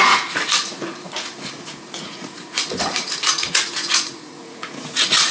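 Scattered sharp clicks and light taps of small hard parts being handled, irregular and with short quiet gaps between them.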